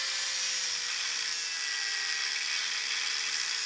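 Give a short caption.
Handheld angle grinder running at a steady high whine while its disc cuts into a metal hoe blade, throwing sparks; the pitch sags slightly as the disc is pressed into the metal.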